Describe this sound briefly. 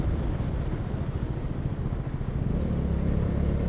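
Bajaj Dominar's single-cylinder motorcycle engine running at speed under the rider.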